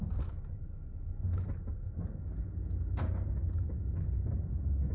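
Car driving, heard from inside the cabin: a steady low road rumble with scattered short knocks and rattles.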